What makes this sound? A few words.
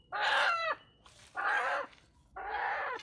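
chicken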